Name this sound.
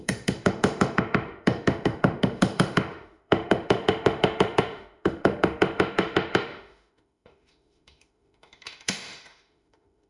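staple gun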